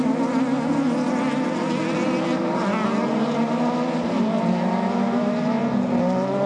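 Engines of several autocross buggies racing together on a dirt track, running hard with their pitch rising and falling as the drivers work the throttle.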